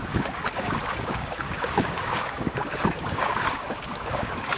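Wind buffeting the microphone over choppy water, with small waves lapping and slapping against a boat hull in short irregular knocks.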